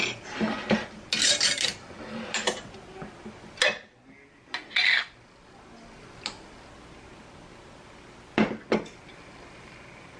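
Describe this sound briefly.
A metal spoon stirring matcha in a ceramic mug, scraping and clinking against the sides in quick runs, with a few single sharp knocks between them.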